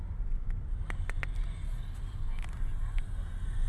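Steady low rumble of a car's engine and tyres, heard from inside the cabin while driving. A few faint short clicks come between about one and three seconds in.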